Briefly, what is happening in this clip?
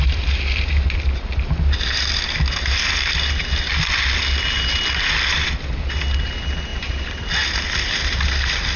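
Axial SCX10 1/10-scale RC crawler driving in bursts over dry leaf litter.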